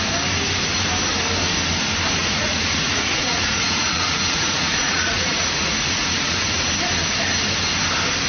Niaqornat, Grønland - Fish Factory
The sounds of the small fish factory in Niaqornat. Recorded with a Zoom Q3HD with Dead Kitten wind shield.